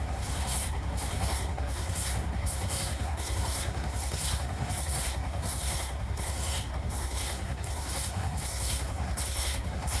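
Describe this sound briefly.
Two-man hand saw ripping lengthwise through teak.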